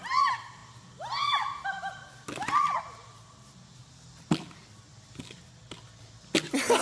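A woman's short high cries, each rising and falling, about one a second for four cries. Then a single sharp knock, and near the end loud, fast laughter.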